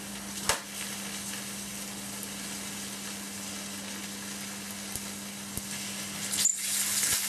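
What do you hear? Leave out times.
Overcharged D-cell batteries sizzling and hissing as they vent smoke under about 72 V AC, over a steady low hum.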